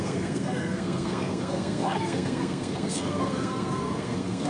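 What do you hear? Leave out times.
Cabin noise of a Boeing 737-800 heard from inside, beside the wing: the steady drone of its CFM56-7B engines and airflow with a constant low hum, on the approach for landing. Faint passenger voices in the background.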